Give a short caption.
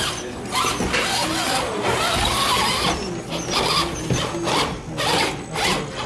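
A 1/10-scale RC rock crawler squealing and whining as it crawls over the competition course.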